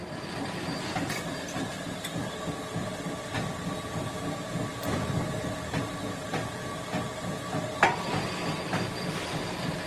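Metal lathe running, a steady mechanical hum with faint whining tones from its spindle and gears and scattered light clicks; one sharp clack a little over seven and a half seconds in.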